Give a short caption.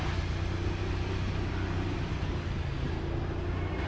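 Motorbike engine running steadily at low speed, a continuous low hum with road and wind noise.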